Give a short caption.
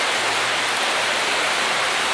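Steady rushing of water flowing in a shallow stream, an even, unbroken noise.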